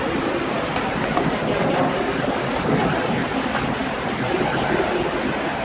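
Steady rushing background noise with a few faint knocks.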